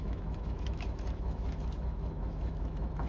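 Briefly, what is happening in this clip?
Fishing boat's engine running with a steady low drone and a faint constant whine. Scattered clatter sounds over it.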